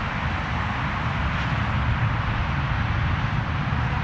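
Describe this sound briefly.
Jet airliner touching down on a wet runway.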